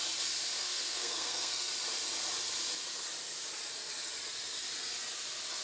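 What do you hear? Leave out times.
CNC plasma cutting table at work on steel sheet: the plasma torch's hiss of air and arc starts suddenly and loud.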